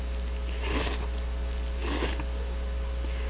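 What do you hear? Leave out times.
A man slurping instant cup-ramen noodles.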